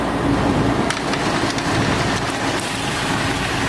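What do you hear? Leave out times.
Concrete mixer truck's diesel engine running steadily to turn the drum during discharge, with a dense steady rushing from wet concrete sliding down the chute.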